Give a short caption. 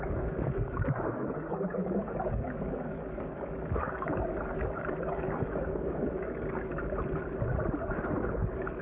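Underwater sound: a steady hum, most likely the fishing boat's engine carried through the water.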